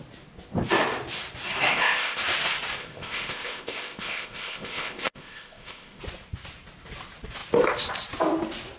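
Soft swishing strokes of a grass broom sweeping a tiled floor, one stroke after another, with a light knock about seven and a half seconds in.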